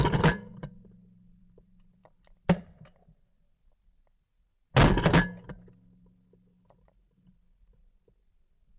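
Two shotgun shots about five seconds apart, fired from the gun carrying the camera, each a loud crack followed by a low ringing hum that dies away over a couple of seconds. A single shorter crack sounds in between.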